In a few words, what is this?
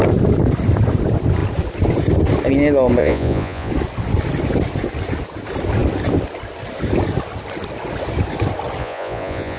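wind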